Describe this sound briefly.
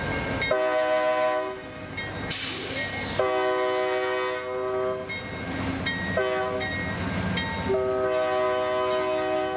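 Amtrak P40DC diesel locomotive's air horn sounding four blasts.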